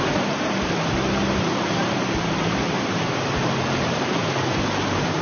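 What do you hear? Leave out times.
Mountain river rapids rushing over boulders: a steady, unbroken noise of running water.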